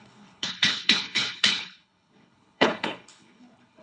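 Claw hammer striking a small steel trunking offcut clamped in a bench vise, bending it over the jaws to a 90-degree angle: five quick, ringing metal blows, about four a second. About three seconds in comes another sharp knock, then a couple of lighter ones.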